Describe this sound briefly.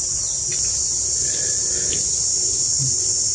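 Insects in the grass buzzing steadily with a high, even drone.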